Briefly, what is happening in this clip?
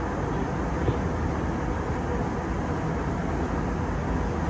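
Steady cabin noise of an Airbus A320neo in flight: the even roar of airflow and engines heard from inside the cabin at a window seat, unchanging throughout.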